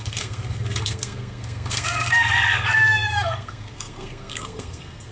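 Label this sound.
rooster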